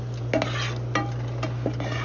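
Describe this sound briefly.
A plastic spoon stirring a thin creamy corn sauce in a metal saucepan, with irregular scrapes and light knocks against the pan, over a steady low hum. The sauce is being stirred until it starts to thicken.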